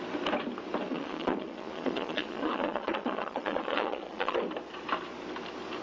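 Irregular clicks and clatter of telephone-repair equipment being handled: a case opened and a telephone handset picked up, over a steady low hum.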